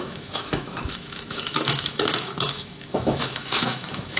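Small screwdriver, tiny screws and a metal sound-card case being handled during disassembly: a string of irregular light metallic clicks, ticks and scrapes, with a sharper clack near the start and another just before the end.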